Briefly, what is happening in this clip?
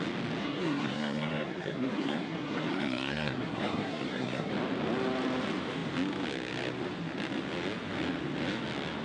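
Several motocross bikes' engines revving hard and overlapping, pitch rising and falling as the riders work the throttle through the supercross track's jumps and turns.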